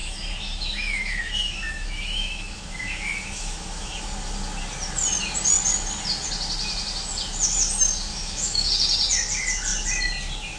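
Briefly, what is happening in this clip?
Songbirds singing: a busy mix of short chirps and fast high trills.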